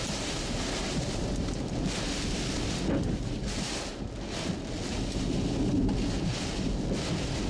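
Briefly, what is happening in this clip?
Heavy wind-driven rain from a tornadic thunderstorm beating on a vehicle, a loud, steady rushing roar that swells and eases slightly.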